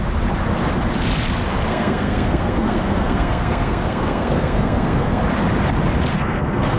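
Whitewater rapids rushing and breaking around an inflatable kayak, a steady loud roar mixed with wind on the microphone. The sound turns duller near the end.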